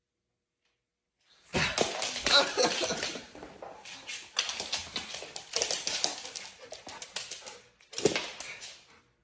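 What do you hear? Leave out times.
Siberian husky doing zoomies on a hard floor: claws clattering and scrabbling as he runs and turns, mixed with barks and whines. The noise comes in bursts.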